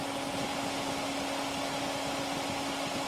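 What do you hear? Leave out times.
Dell Dimension E521's BTX CPU cooling fan running fast under 100% CPU load, though not at its top speed: a steady rushing of air with a low hum tone over it.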